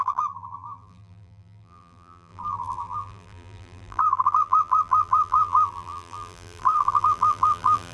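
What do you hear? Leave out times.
Zebra dove (perkutut) cooing.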